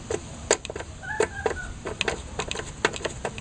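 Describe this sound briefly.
Ratchet with a 5/16-inch socket on an extension clicking in quick, uneven strokes as it backs out the bolt holding the mower's belt cover.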